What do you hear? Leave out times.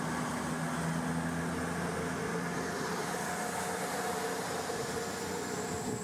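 Voyager diesel-electric trains passing close by at speed.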